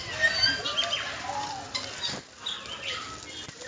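A flock of aviary parrots chattering, many short chirps and warbling calls overlapping one another.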